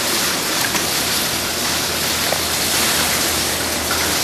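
Steady, even outdoor background hiss with no distinct calls standing out.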